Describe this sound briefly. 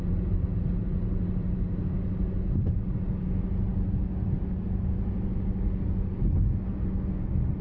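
Steady road noise inside a moving taxi's cabin at speed: low tyre and engine rumble with a constant hum.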